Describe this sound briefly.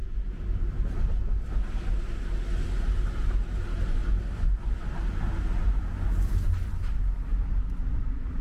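Wind buffeting the microphone and road noise from a moving car: a loud, steady low rumble.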